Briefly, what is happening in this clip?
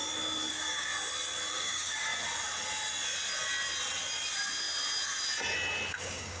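Hand-held electric circular saw cutting through plywood.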